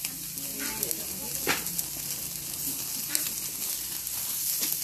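Pork grilling directly on hot charcoal, sizzling steadily, with a few sharp pops, the loudest about one and a half seconds in.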